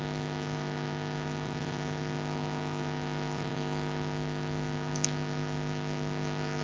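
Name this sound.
electrical hum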